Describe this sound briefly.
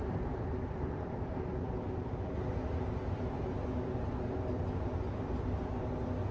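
Cabin noise of a rubber-tyred Montreal Metro Azur (MPM-10) train running at speed: a steady rumble with several steady motor tones held at one pitch.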